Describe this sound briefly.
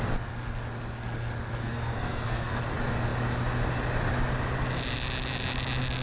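Radio-controlled model aircraft flying overhead.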